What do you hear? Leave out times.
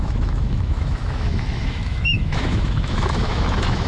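A downhill mountain bike ridden fast over loose shale and gravel: tyres crunching over the stones and the bike rattling over the bumps, with wind rushing over the camera microphone.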